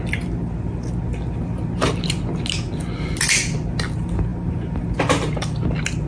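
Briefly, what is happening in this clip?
A person eating a seafood boil of snow crab legs and shrimp in butter sauce, with chewing and biting and many short sharp cracks and clicks scattered through, over a steady low hum.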